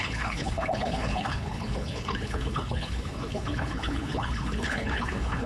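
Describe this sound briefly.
Water being poured into the reservoir of a facial steamer, with drips and small knocks.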